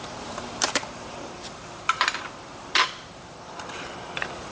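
Metal coffee canister being handled: a few sharp clinks and knocks with a short metallic ring, the loudest about three seconds in, over a steady background hiss.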